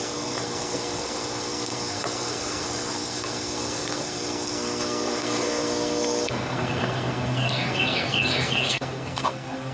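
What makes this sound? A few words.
hum, bird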